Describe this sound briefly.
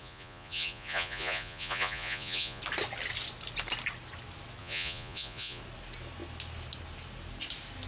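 Water splashing and a garden hose spraying onto a husky puppy's wet coat as it is bathed, with scattered knocks and splashes from handling.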